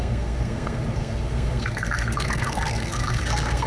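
New salt water pumped through a hose into a reef aquarium, a quiet steady flow with faint trickling that picks up about halfway through. It is the refill after a water change, the flow throttled at a ball valve on the hose end until the pump chamber reaches its level.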